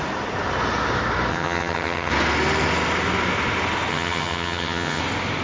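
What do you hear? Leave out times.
A road vehicle passing.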